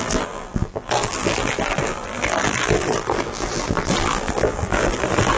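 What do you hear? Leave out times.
Scissors cutting the packing tape on a small cardboard box, with scraping, clicking and rustling of the cardboard.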